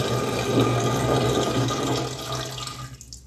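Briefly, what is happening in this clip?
Hot hop infusion poured from a glass French press into a plastic fermenting canister onto sugar.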